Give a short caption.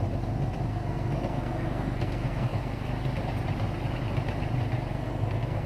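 Miniature railway train running steadily along the track: the locomotive's small engine runs at an even pitch over the rumble of the carriage wheels on the rails, with faint clicks throughout.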